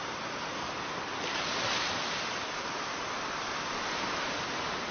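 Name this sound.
ocean surf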